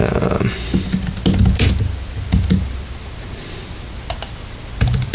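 Typing on a computer keyboard: a run of irregular keystroke clicks with short pauses between words.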